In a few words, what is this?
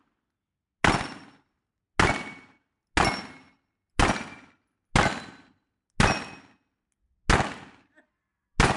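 pistol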